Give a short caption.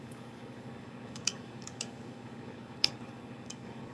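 Antler billet striking the edge of a stone Clovis point preform held in a leather pad: about a dozen sharp clicks at irregular intervals as flakes are driven off.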